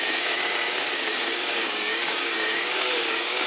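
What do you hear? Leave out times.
Black & Decker GKC3630L20 36-volt cordless chainsaw with a 30 cm bar cutting through a log.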